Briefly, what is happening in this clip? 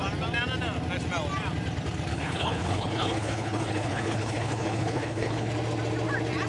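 Boosted drag-race Mustang engine held at steady revs.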